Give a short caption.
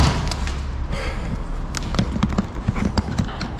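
Knocks and light taps of hard objects being handled and set down.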